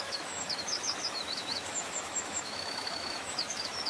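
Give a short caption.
Mountain stream running over rocks, a steady rush.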